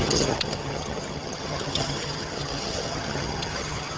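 Steady rush of flowing river water, with a few sharp clicks about half a second in and a fainter one a couple of seconds in.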